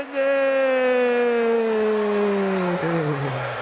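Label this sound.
commentator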